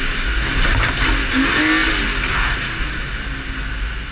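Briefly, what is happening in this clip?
Inside the cabin of a stripped-out BMW rally car driven hard: the engine revs up in repeated short climbs and drops back at each gear change, over steady road noise.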